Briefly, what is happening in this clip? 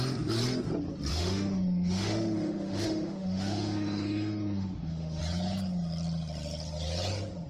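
Jeep Cherokee XJ's engine revving up and falling back again and again under load as it crawls up a steep, rocky dirt climb on mud tyres, with scattered knocks and clatter from the tyres and undercarriage on the rocks.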